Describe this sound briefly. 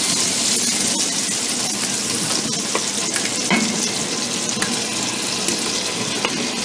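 Raw beef cubes sizzling as they start to brown in a hot stew pot with onions and garlic: a steady frying hiss.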